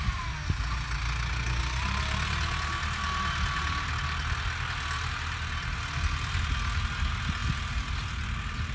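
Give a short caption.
Farm tractor's diesel engine running steadily under load as it pulls a disc plough through dry field soil.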